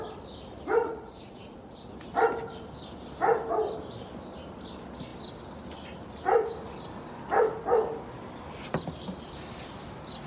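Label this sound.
dog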